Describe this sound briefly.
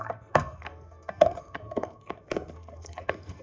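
A pit bull crunching a hard mint dental chew: an irregular run of sharp crunches.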